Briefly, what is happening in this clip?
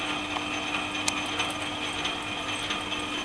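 Metal lathe running steadily with a constant hum while an internal thread is cut in a tube held in the chuck.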